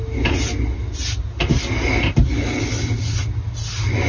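Rockwell 6S safety razor scraping stubble off a lathered scalp in a series of short, faint strokes, with one sharp knock a little past halfway.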